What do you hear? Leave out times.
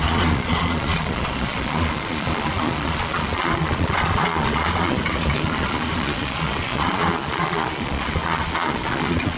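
Volvo EC350DL crawler excavator's diesel engine running steadily under load while the bucket digs into dry earth. Repeated short scrapes and clanks come from the bucket and soil, several in clusters.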